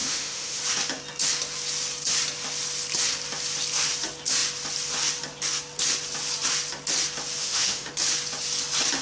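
Puffed rice and peanuts being stirred and tossed with a spoon into a spiced oil tempering in a pan. It sounds as repeated crisp rustling and scraping strokes, roughly one to two a second.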